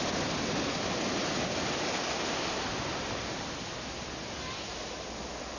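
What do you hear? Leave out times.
Mediterranean surf breaking and washing up a sandy beach.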